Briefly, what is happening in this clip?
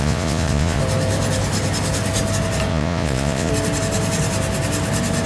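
Frozen, skin-seared bottarga (karasumi) being grated on a fine metal rasp grater: a rapid dry scraping in strokes.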